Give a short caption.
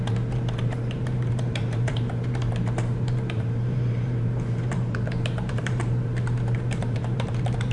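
Typing on a computer keyboard: a quick, continuous run of key clicks, over a steady low hum.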